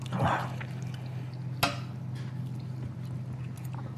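Knife and fork clicking against plates as food is cut, with one sharp clink a little under two seconds in, over a low steady hum.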